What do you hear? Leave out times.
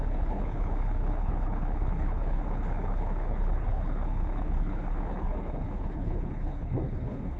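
City traffic heard from a moving bicycle, with a bus running close alongside and giving a steady low rumble.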